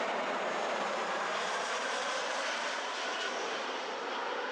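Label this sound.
jet airliner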